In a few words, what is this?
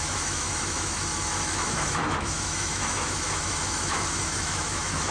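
motor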